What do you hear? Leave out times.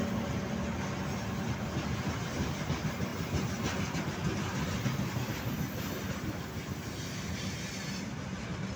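Freight wagons (tank car, flatcars and open wagons) rolling past close by.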